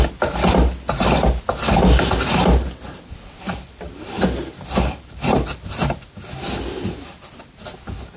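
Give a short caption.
Setting up a homemade drill-powered mini lathe.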